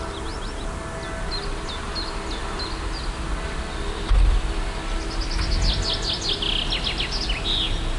unna, breitenbach areal, at the railway tracks
eight o'clock in the morning of a sunny spring day, the church bells of the town in the distance - trains passing by - announcements of the near station in the distance
soundmap nrw - social ambiences and topographic field recordings
hellweg, breitenbach gelände, 19 April 2010, ~12:00